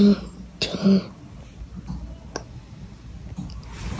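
Two short spoken syllables in the first second or so, a couple of faint clicks, then low room tone.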